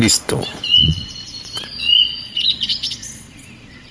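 Small birds chirping: a string of short, high twittering calls with quick rising and falling notes over the first three seconds, then they die away.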